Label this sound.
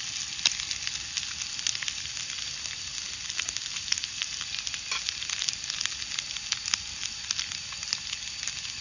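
frying pan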